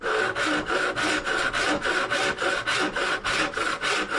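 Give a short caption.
Hand saw cutting through wood in quick, even back-and-forth strokes, in three long runs with short pauses between.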